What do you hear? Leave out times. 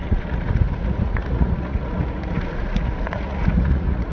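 Wind buffeting the microphone and a steady low rumble from a camera travelling along a paved road.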